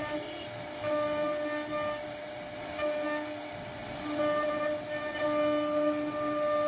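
CNC router spindle whining at one steady high pitch as its bit carves a wooden door panel, over the hiss of the cut. The whine strengthens and drops away several times as the bit moves through the wood.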